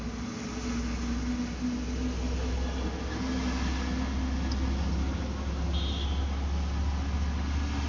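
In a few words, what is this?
vehicle engine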